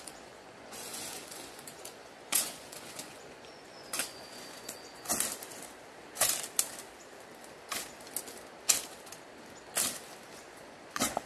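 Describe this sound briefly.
A machete chopping through brush and thin stems.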